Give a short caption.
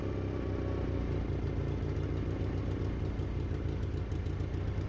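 Case 1816C skid steer's gas engine running, its speed dropping sharply and picking back up again and again.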